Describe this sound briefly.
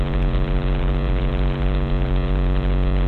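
HobbyKing HK-500GT electric RC helicopter in flight, heard through a camera mounted on its frame. The motor, gears and rotor make a steady, even drone of several held tones.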